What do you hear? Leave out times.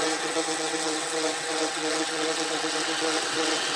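Milling machine (a Taiwanese Bridgeport clone) running with a twist drill boring through a flat steel strap: a steady motor hum with cutting noise as the chips come off.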